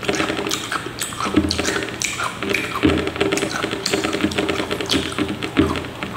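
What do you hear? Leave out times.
Close-miked eating sounds: a dense run of small quick clicks from chewing and from fingers working rice and a crumbly topping on a banana leaf, with a few louder smacks now and then.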